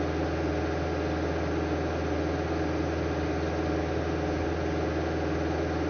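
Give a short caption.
Engine powering an antique Belsaw circle sawmill, running at a steady speed with an even hum.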